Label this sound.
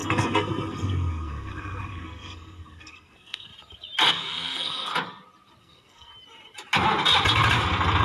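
tractor engine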